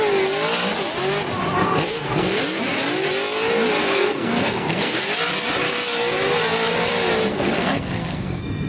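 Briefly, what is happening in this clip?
Drift cars' engines revving hard, the pitch swinging up and down again and again as the drivers work the throttle through the slides, over the screech and hiss of spinning, smoking rear tyres.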